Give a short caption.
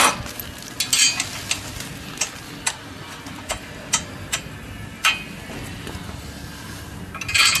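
Small metal clinks and clicks of bolts and nuts being fitted by hand into a steel drift trike frame, with a few louder clanks of metal on metal.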